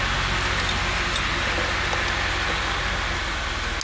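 Hand-squeezed PVC pipe cutter working through PVC pipe, giving a few faint clicks and a sharper click at the end, over a steady low hum. The blade has gone dull, so the cut is hard going.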